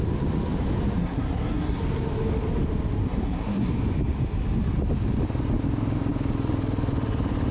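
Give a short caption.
Motorcycle engine running as the bike is ridden along at road speed, its note drifting slightly with the throttle, over a steady rumble of wind and road noise.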